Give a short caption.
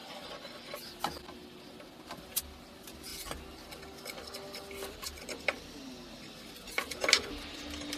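Wooden boards and metal bar clamps being handled for a glue-up: scattered sharp knocks and clacks as boards are set down and clamps moved, over rubbing and sliding of wood.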